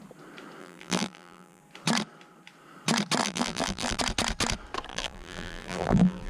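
Airsoft gun firing: two single shots a second apart, then a quick string of about ten shots at roughly seven a second. A heavier thump follows near the end.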